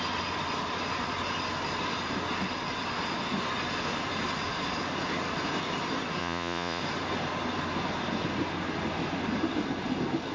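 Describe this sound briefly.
Electric multiple unit train running close by, with steady wheel-on-rail rolling noise.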